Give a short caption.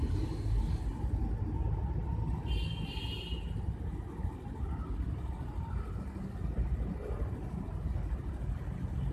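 Street traffic ambience: a steady low rumble of vehicles.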